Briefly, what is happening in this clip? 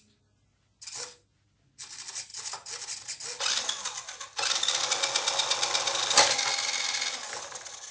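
Small electric drive motor and gears of an RC car spinning its raised wheels, starting and stopping in a string of short bursts.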